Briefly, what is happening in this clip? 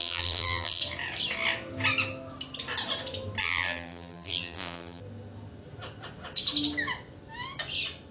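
Rose-ringed parakeet squawking angrily: rapid runs of harsh, shrill squawks in clusters, broken by a couple of short pauses.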